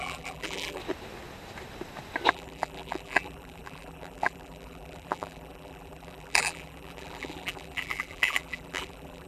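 Scattered light clicks and scrapes of a knife and a spoon on metal camp cookware, as damper is cut in a metal pan and ricotta is scooped from a pot. The sharpest clink comes a little past halfway, followed by a short run of taps.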